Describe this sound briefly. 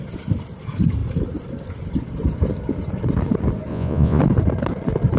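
Golf cart driving over rough dirt ground, its body and windshield rattling and knocking irregularly.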